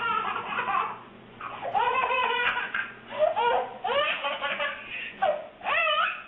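A baby laughing hard, in about five separate fits of giggling with short pauses between them.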